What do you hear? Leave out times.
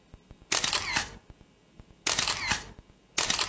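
Mechanical clicking, like camera shutters.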